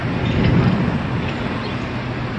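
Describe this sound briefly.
City road traffic: a steady engine hum under general traffic noise.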